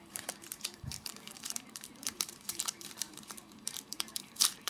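Crinkling and tearing of a 2007 Donruss Gridiron Gear trading-card pack wrapper as it is opened by hand, in a run of short, sharp crackles with the sharpest crinkle near the end. A soft low thump comes about a second in.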